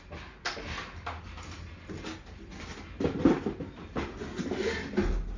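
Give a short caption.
Whirlpool front-load washer running a cycle, with irregular clicks and knocks over a faint low hum.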